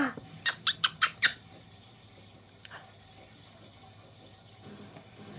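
A short murmur of voice, then a quick run of about five wet kisses, lip smacks planted on a baby's head, about a second in.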